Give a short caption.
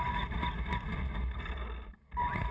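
Vaterra Twin Hammers radio-controlled rock racer driving over pavement, its motor whine rising and falling in pitch as it speeds up and slows, over heavy rumble from the onboard camera mount.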